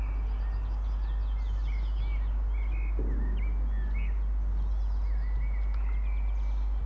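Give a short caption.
Small birds singing and calling repeatedly over a steady low hum.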